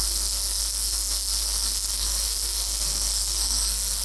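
Steady recording background noise: a low electrical mains hum under an even high-pitched hiss, with no speech.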